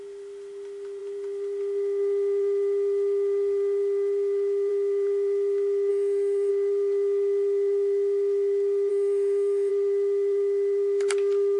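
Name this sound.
tone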